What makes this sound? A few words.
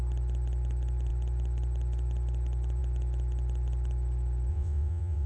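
electrical hum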